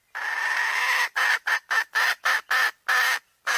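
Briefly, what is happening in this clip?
Recorded hen cackling.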